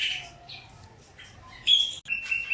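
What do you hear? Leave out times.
Small caged finches chirping.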